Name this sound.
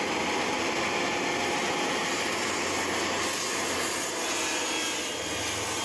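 circular saw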